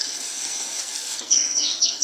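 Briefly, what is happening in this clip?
Birds chirping.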